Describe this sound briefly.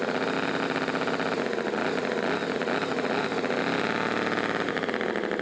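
Tiny 38 cc 90-degree V4 model engine running with an uneven firing order, its speed wavering up and down as it is adjusted by hand.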